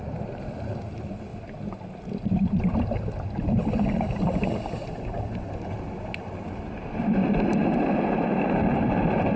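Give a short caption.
Scuba diver's regulator underwater.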